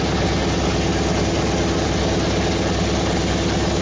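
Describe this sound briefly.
Boeing B-17G Flying Fortress's Wright R-1820 Cyclone nine-cylinder radial engines running at low taxi power as the bomber moves across the ramp: a steady, loud drone with a fast chattering beat.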